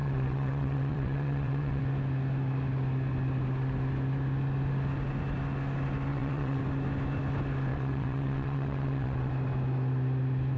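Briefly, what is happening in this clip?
Yamaha Venture snowmobile engine running at a steady speed.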